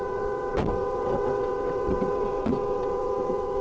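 A two-tone car horn sounding steadily without a break after a crash. Two short knocks come about a second in and at just under three seconds.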